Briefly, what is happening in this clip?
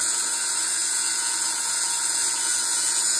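Angle grinder with a cutting disc biting steadily into a small compressor's metal casing, a loud high-pitched whine with sparks thrown.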